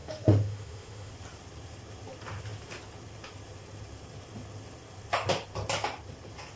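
Kitchen items being handled: a few short clicks and knocks, the sharpest about half a second in and a quick cluster of them around six seconds, over a low steady hum.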